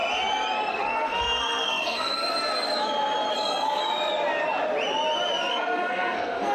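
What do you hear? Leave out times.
Audience crowd cheering and shouting, many voices overlapping with high held calls.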